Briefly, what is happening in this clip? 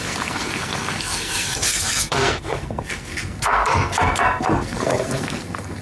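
Kitchen sounds in sequence: hands rubbing and squishing marinade onto chicken in a metal baking tin.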